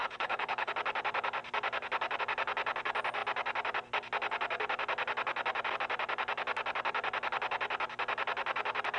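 Spirit-box style radio sweep run through a portal echo device: rapid, evenly chopped rasping static, with a brief drop about four seconds in and a faint steady hum underneath.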